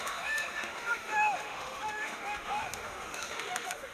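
Scattered short shouts and calls from footballers and spectators across a football pitch, with one louder shout about one and a half seconds in.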